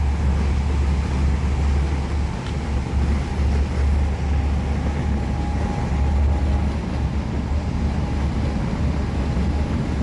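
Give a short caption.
Running noise inside a V2N double-deck passenger coach on the move.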